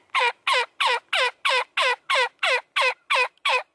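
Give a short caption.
Turkey yelping.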